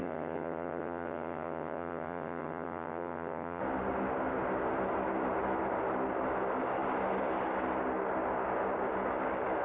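A steady, unbroken drone: a rushing noise with a low hum of several steady tones beneath it, unchanging throughout.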